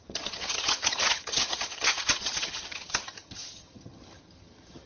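Clear plastic packaging bag crinkling in the hands as a miniature plastic stepladder is pulled out of it. A quick run of crackles lasts about three seconds, then dies down to faint handling.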